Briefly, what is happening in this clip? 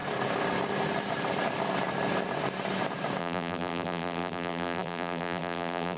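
Several vintage snowmobile engines running together, their pitch rising and falling as the sleds are revved and pull away.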